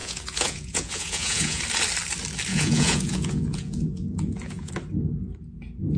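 Plastic packaging crinkling and rustling as it is handled, with many small clicks, easing off about four and a half seconds in to a few separate clicks of small plastic parts.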